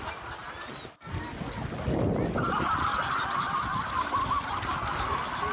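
Wind buffeting a phone microphone over small sea waves washing in the shallows, with a break about a second in and a stronger gust soon after. A dense jumble of distant voices sits behind it.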